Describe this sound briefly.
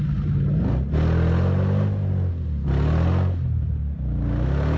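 Mitsubishi Pajero's 5.0-litre engine revving hard again and again under load as the off-road vehicle claws up a steep muddy slope, its note rising and falling over and over.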